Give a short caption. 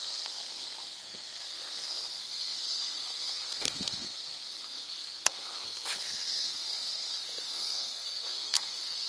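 Small ripples of lake water lapping against the tube of an inflatable packraft, over a steady high hiss.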